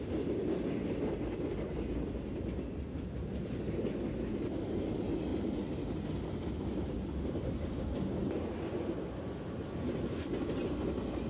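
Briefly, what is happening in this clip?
Freight cars of a passing train rolling by in a steady rumble, the wheels clicking over rail joints.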